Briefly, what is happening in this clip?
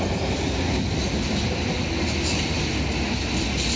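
TasRail TR-class diesel-electric locomotives approaching and passing.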